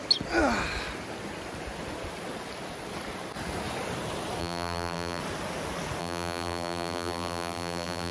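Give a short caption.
Rushing creek water and a small waterfall.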